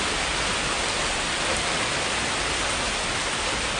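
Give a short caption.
Heavy rain falling steadily, with rainwater running through a gutter.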